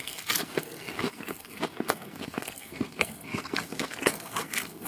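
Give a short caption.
A bite into an air-fried, breaded rolled pork cutlet.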